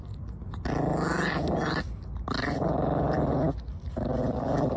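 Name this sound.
dog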